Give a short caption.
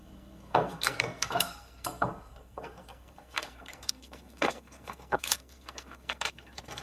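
Small metal screws and printer parts clinking and clicking as they are handled and fitted during 3D printer assembly.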